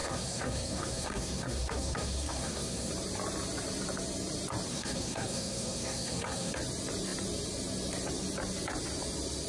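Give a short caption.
Kitchen knife cutting through milk-soaked güllaç in a round metal tray, the blade ticking and scraping against the tray bottom in scattered, irregular clicks.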